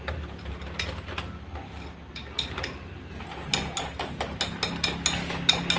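Wire whisk clicking and scraping against a glass bowl as thick batter is beaten smooth. The clicks are faint at first, then grow louder and more frequent about three and a half seconds in, roughly three a second.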